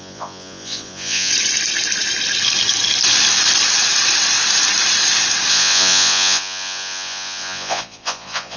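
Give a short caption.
Flour-coated leafy greens frying in hot oil in a saucepan.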